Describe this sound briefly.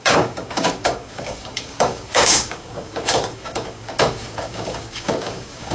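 Irregular clicks, taps and knocks of gloved hands and a screwdriver working at a breaker in a steel panel as wires are fastened to the breaker's screw terminals.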